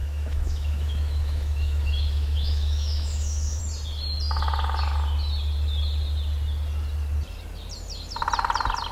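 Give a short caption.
Woodland birds singing and chirping.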